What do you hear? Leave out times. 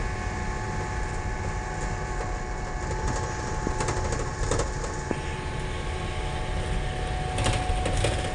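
Cabin noise inside a moving Isuzu minibus.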